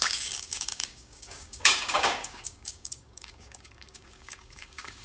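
A dog licking yogurt off the lid of a small plastic cup held in the fingers: a quick run of wet lapping clicks and crinkling of the lid, with a louder stretch about one and a half seconds in.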